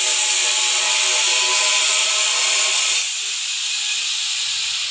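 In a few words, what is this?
power tool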